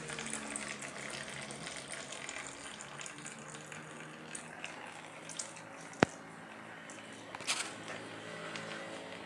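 Gear oil trickling in a thin, faint, steady stream from the drain hole of a Maruti Omni's rear differential housing. A single sharp click comes about six seconds in.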